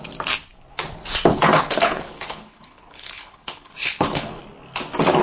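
Several Beyblade spinning tops clattering and colliding in a plastic stadium, with many sharp, irregular clacks.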